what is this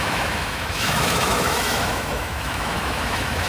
Sound effects > Natural elements and explosions
Ocean Surf on Beach on Martha's Vineyard
Ocean surf hitting one of the beaches on Martha's Vineyard; one of the beaches that served as a filming location for the 1975 film "Jaws".